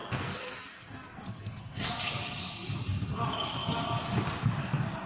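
Basketball game in play: a ball bouncing and players' feet thudding on the court, with players' calls, echoing in a large hall.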